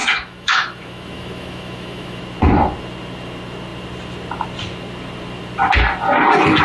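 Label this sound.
closet door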